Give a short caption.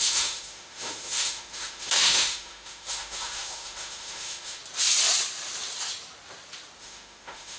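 Cardboard TV box being handled and opened: rustling and scraping of the cardboard flaps, with a few sharp knocks along the way.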